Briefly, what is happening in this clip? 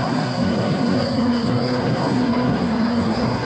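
Volvo FH16 750 log truck's 16-litre straight-six engine running to power its loading crane's hydraulics while the crane unloads logs. There is a steady hum and a thin high whine, the hum shifting slightly in pitch a few times as the crane works.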